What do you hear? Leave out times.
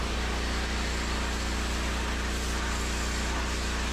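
Pressure washer running: its motor hums steadily under the hiss of the high-pressure water jet spraying the metal shed siding.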